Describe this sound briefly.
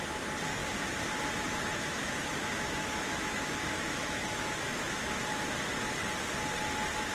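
WashTec SoftCare2 Pro gantry car wash's drying blowers running as a steady loud rush of air with a thin whine.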